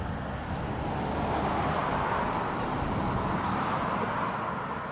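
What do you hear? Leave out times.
Leyland DAF fire-service water carrier's diesel engine driving past.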